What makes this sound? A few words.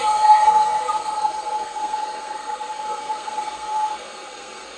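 hair dryer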